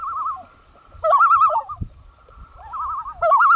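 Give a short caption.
Common loon calling.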